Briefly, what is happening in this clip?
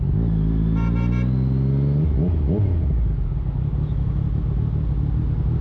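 2021 Yamaha MT-09's 890 cc inline-three with an Akrapovic exhaust, accelerating under load.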